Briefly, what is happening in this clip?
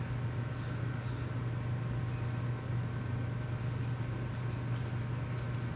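Electric fan running steadily: a constant low hum with an even whir over it and a few faint clicks.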